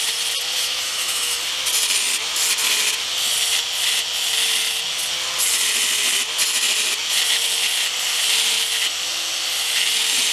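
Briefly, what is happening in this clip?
A small high-speed power tool runs steadily, its motor pitch dipping slightly now and then as it bears down. It grinds away the corner of a clear plastic motorcycle windshield with a gritty hiss.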